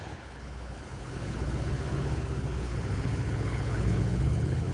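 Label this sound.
car exhaust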